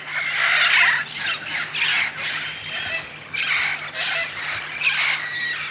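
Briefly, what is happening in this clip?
A large flock of parrots calling all at once, a dense din of overlapping squawks.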